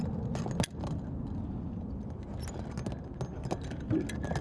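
Metallic clinks and clicks from anchor rope and gear being handled on a boat, with one sharp knock just under a second in, over a steady low rumble.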